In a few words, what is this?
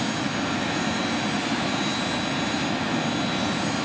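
jet engine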